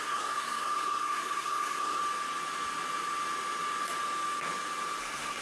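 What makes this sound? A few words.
cable plug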